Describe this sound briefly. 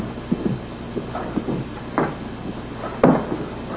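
A handful of short, irregular knocks and light thumps in a room.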